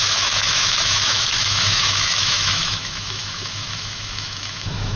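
Chopped onions sizzling in hot ghee in a kadai, just added to the fat. The sizzle is strong, then drops suddenly to a faint hiss about three seconds in.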